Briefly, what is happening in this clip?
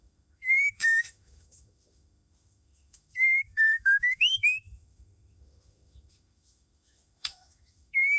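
Female white-rumped shama calling.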